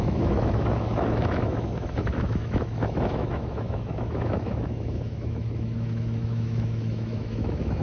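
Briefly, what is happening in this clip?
A motorboat under way in rough water.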